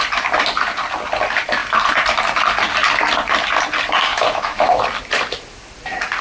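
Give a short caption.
Wire whisk beating a runny egg, sugar and milk mixture in a bowl: fast, continuous wet sloshing and whisk strokes.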